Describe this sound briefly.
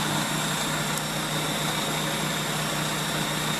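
Countertop food processor blending chopped garlic with water, its motor running steadily with a high whine.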